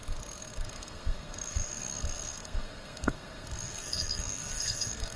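Outdoor riverside ambience on a body-worn camera microphone: an uneven low rumble from wind and handling, with a sharp click about three seconds in and another near the end, a few faint high chirps just before the second click, and a thin high steady tone that comes and goes.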